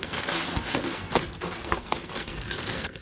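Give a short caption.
Tissue wrapping paper rustling and crinkling as sneakers are unwrapped and lifted from their shoebox.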